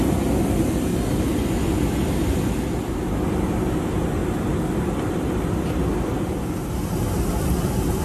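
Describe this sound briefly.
Steady, deep rushing noise of a passenger airliner heard from inside the cabin: engine and airflow noise running evenly.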